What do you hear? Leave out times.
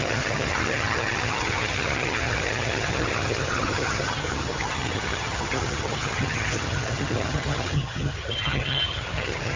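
Heavy rain pouring and rainwater rushing down a long flight of steps like a waterfall: a steady loud hiss of falling and running water, with occasional low thumps.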